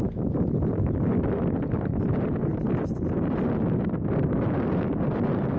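Strong wind buffeting the microphone, a steady low rumbling rush that flutters rapidly.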